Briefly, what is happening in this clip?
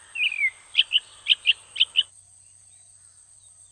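Birds calling at dawn: a quick run of short high notes, a falling slurred note.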